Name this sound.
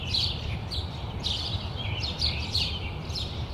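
birds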